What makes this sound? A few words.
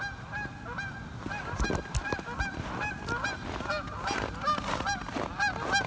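geese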